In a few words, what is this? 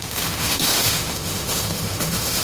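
plastic wrap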